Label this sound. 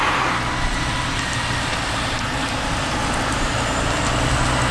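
combine harvester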